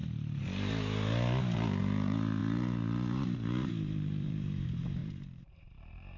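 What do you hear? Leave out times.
Dirt bike engines revving and accelerating along a loose dirt track, the pitch rising and falling with the throttle.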